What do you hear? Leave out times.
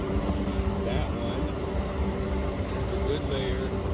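Walk-in freezer evaporator fans running: a loud, steady drone with a low humming tone that pulses in a regular beat.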